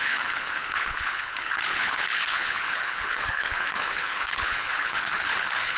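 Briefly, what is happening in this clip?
Fireworks and firecrackers going off across a city: a continuous distant crackle with about five sharp, louder bangs scattered through it.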